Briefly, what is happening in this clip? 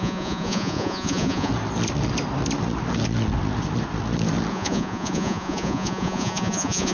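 Rufous hummingbirds hovering close by, wings humming and buzzing, with many quick, high-pitched chips and squeaks as they squabble over a perch.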